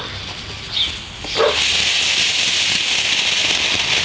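A 'Golden Flower' ground fountain firework catches about one and a half seconds in and sprays sparks with a steady, loud hiss. Before it catches there are a couple of short barks.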